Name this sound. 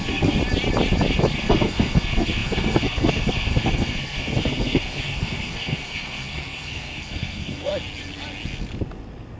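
wind noise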